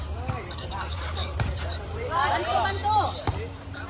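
A volleyball struck by hand twice, about one and a half seconds in and again near the end, each hit a sharp smack. Players' voices call out between the hits.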